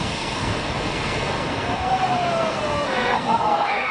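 Rushing, spraying water beside a log-flume boat: a loud steady rush. About halfway through a single pitched tone slides downward, and voices come in near the end.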